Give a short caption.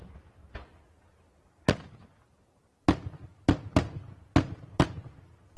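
Daytime fireworks.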